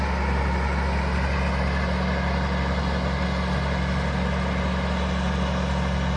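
Rice combine harvester running steadily as it cuts through standing rice: a continuous engine drone with a strong low hum.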